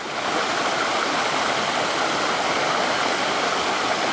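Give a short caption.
Small creek cascading over rocks.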